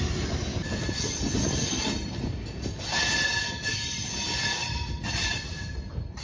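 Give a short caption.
Indian Railways passenger coach running into a station with a steady rumble of wheels on the track.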